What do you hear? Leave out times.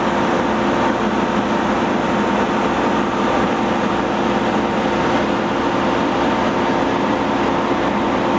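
Claas Lexion 670 combine harvester running steadily, its engine and threshing machinery giving a dense hum with steady tones, while its unloading auger empties barley into a trailer.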